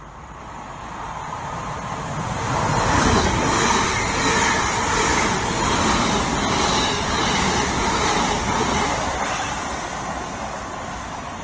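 Two coupled Class 350 Desiro electric multiple units, 350 231 and 350 405, approaching and passing at speed. The sound builds steadily to its loudest about three seconds in, stays loud for several seconds as the carriages go by, then fades as the train draws away.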